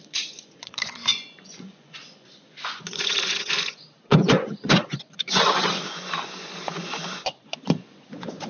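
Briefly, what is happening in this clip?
Close-up kitchen handling sounds: baking paper rustling as it is laid into an aluminium cake pan.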